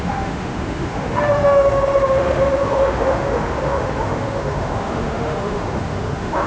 Ascolto il tuo cuore, città. I listen to your heart, city. Several chapters **SCROLL DOWN FOR ALL RECORDINGS** - Stille Nacht with howling wolves in the time of COVID19: soundscape.
"Stille Nacht with howling wolves in the time of COVID19": soundscape.
Chapter CXLVIX of Ascolto il tuo cuore, città. I listen to your heart, city
Thursday December 24th 2020. Fixed position on an internal terrace at San Salvario district Turin, about six weeks of new restrictive disposition due to the epidemic of COVID19.
Start at 11:47 p.m. end at 00:17 a.m. duration of recording 29’52”